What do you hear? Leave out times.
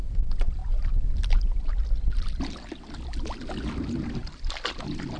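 Kayak paddle strokes splashing through shallow water, over a steady low rumble of wind on the microphone.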